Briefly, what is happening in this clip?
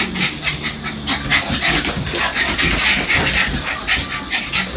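Chow chow puppies panting and scuffling at play, with a steady patter of many quick ticks and rustles.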